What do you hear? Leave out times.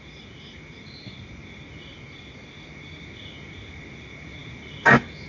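Four sharp clicks of a Gospell DRM radio's front-panel push buttons being pressed.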